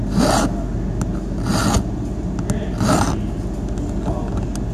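Flat hand file scraping across the tip of a metal JMA Tibbe key blank, three strokes about a second and a half apart, filing a master bevel onto a valet blank.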